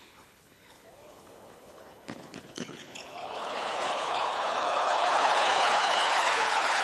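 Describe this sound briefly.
Tennis rally on a hard court.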